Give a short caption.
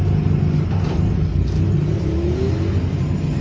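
A steady low rumble like an idling engine.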